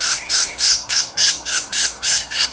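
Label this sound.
bird call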